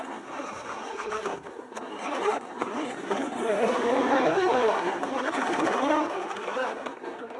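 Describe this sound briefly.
A 1/6-scale radio-controlled Opel Blitz truck's drive motor and gears whining as it drives over packed snow. The pitch rises and falls with the throttle.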